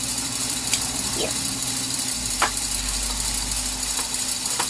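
Small plastic LEGO pieces being handled, giving a handful of sharp clicks and taps against the table, the loudest a little over halfway through, over a steady low hum.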